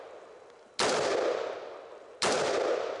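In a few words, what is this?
rifle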